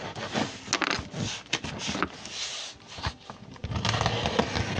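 Knife cutting through packing tape and cardboard on a shipping box: irregular scraping and scratching with small clicks, dropping off for a second or so near the middle before picking up again.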